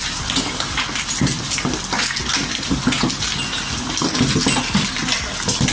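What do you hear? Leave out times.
Hailstorm: hailstones pelting down on paving and an awning in heavy rain, a dense clatter of many small, sharp impacts over a steady hiss.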